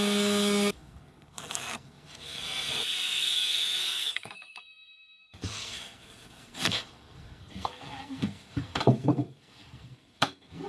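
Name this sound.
power tools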